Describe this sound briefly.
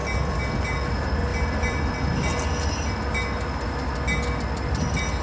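Diesel freight locomotive led by a CSX SD40-2 rolling by, its bell ringing in steady repeated strokes over the engine's running and the rumble of the train.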